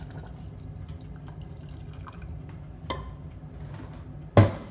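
Water pouring from a jug into an aluminium pressure cooker pot of fried vegetables. There is a small click about three seconds in, then a sharp knock near the end, the loudest sound.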